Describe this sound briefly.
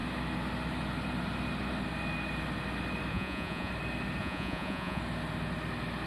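Heavy diesel engines of mobile cranes running steadily while they carry a load.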